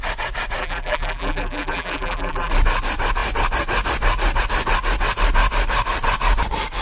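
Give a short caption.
Daikon radish being grated on a tray-style grater with rings of raised teeth.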